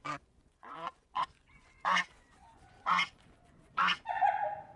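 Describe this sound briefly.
Geese honking.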